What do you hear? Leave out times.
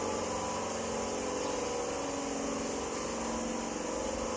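A machine running steadily, an even engine-like hum with several steady tones.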